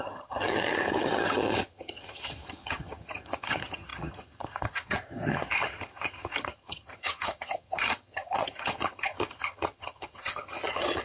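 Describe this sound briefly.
Close-miked chewing and crunching of food, many short crisp bites and chews in quick succession.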